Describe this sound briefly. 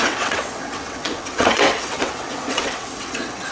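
Irregular clicks, knocks and rattles of hard plastic parts and a circuit board being handled during disassembly of a robot vacuum's clean base.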